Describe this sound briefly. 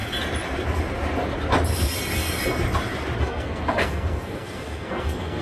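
Coal hopper wagons of a freight train rolling past.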